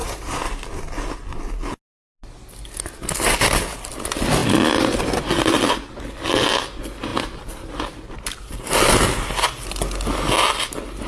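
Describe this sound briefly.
Crisp, crunching bites into crumbly blocks of frozen purple ice, with chewing of the ice in between.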